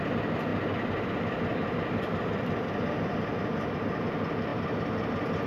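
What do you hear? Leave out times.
Diesel switcher locomotive's engine running steadily as it hauls a string of tank cars, with a deep, even drone that grows slightly fainter as the train pulls away.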